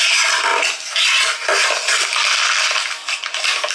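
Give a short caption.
Hands rustling and crinkling cardboard and plastic packaging as a box is unpacked, played back loud through the Microsoft Surface Laptop Studio's quad speakers turned up high.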